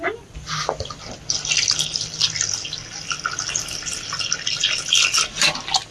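Water poured in a thin stream from a metal kettle into flour in a plastic basin, adding water for dough, with a sharp knock near the end.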